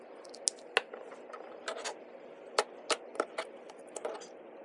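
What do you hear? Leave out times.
Slime being pressed and kneaded by hand: irregular sharp sticky clicks and small pops over a faint steady hiss.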